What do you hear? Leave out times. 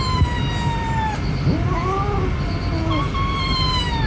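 A cat meowing.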